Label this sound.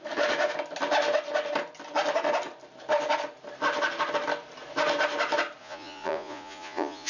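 hand saw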